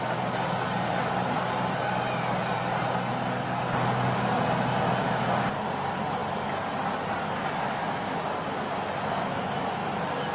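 Steady outdoor background noise, a hiss with a faint low hum under it. The noise shifts abruptly a little past halfway, where the low hum drops away.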